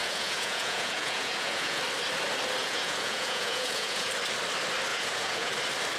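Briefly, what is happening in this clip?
O-gauge model steam locomotive running past on three-rail track.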